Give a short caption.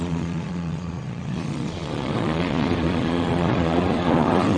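Honda CRF-X enduro motorcycle's single-cylinder four-stroke engine running steadily on a trail ride, with a couple of swells in revs and noise.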